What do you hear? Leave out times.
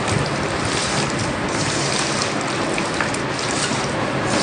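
Wet squishing of a hand mixing raw mango pieces through an oily chili and mustard-powder masala in a steel bowl, over a steady background noise.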